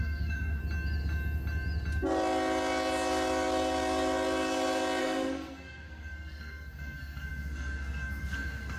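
BNSF diesel locomotive approaching with a heavy low engine rumble. About one and a half seconds in it sounds its air horn in one long blast of several notes together, lasting about three seconds and cutting off sharply. After the blast the train's rumble carries on more quietly.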